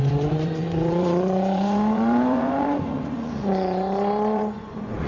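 Nissan 350Z's 3.5-litre V6 accelerating hard, its pitch rising for about three seconds, dropping at a gear change and then pulling again more steadily before easing off near the end.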